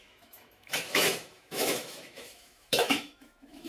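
Stainless steel pots and bowls clanking against one another and a metal shelf rack as they are put away, about five sharp metallic clanks, each with a short ring.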